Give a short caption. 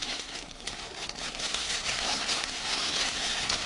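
A plastic mailer bag and the clear plastic bag inside it crinkling and rustling as they are handled and opened.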